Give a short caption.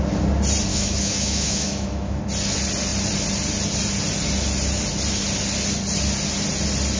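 Steady low hum of a spray booth's extraction blower.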